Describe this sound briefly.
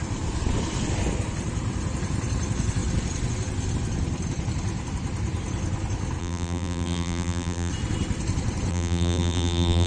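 Motorcycle running on the move through town traffic.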